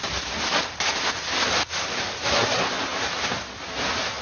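Plastic stretch wrap being cut and pulled off a machine cabinet and bunched up by hand, crinkling and rustling irregularly.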